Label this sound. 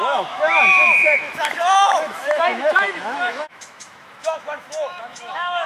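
crowd shouting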